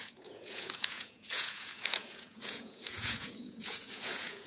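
Footsteps crunching through dry fallen leaves, a crackly step about twice a second.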